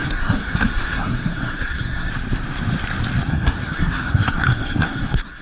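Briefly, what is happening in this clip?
A Gordon Setter running through shallow water on wet sand, heard from a camera on its collar: splashing and quick paw thuds with knocks against the camera, under a low rumble.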